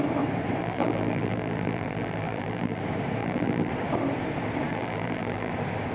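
Car ferry Loch Bhrusda's engines running with propeller wash churning as it holds bow-on against a slipway, a rough steady rumble with a few faint knocks.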